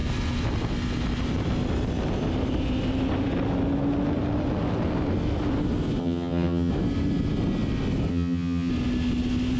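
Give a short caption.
Sport motorcycle engine held at high revs with heavy wind noise over a helmet camera.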